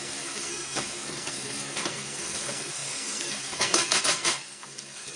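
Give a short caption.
Cordless driver run in five short bursts, each a quick run of sharp clicks, fastening the perforated heat shield on a semi truck's exhaust stack.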